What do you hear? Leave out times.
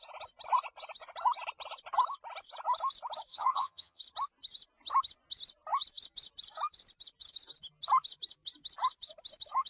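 White-breasted waterhen chicks peeping continuously to call their mother: short, high, downward-sliding peeps repeated over and over with lower calls between them.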